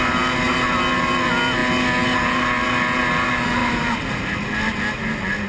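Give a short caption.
Snowmobile engine held at steady high revs while the sled skims across open water.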